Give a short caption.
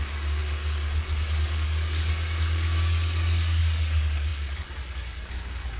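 Go-kart engine running as the kart laps the track, heard from on board.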